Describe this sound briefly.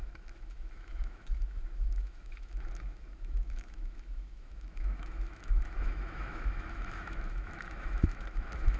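Wind buffeting the camera's microphone as a snowboard runs downhill over snow.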